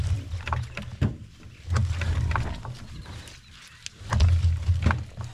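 Gloucestershire Old Spot pigs grunting low in four bursts about two seconds apart while rooting, with light clicks and scuffs from snouts and trotters in the mud.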